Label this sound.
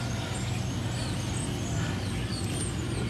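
outdoor ambience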